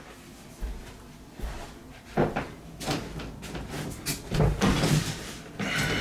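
Scattered knocks and thumps with footsteps as a person walks up and sits down in a chair at a table.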